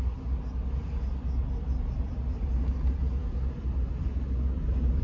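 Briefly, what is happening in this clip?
Steady low rumble of a car driving along, heard from inside the cabin: engine and tyre noise.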